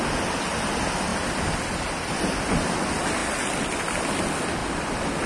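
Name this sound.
sea waves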